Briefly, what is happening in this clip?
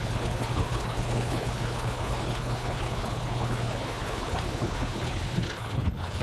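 Heavy rain pouring down in a steady dense hiss, with a steady low hum underneath.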